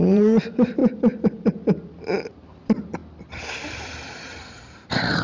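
A man's wordless vocal sounds as the medium goes into trance: a long wavering moan, then a quick run of short sharp huffs, then a long hissing breath out, with another short hiss near the end.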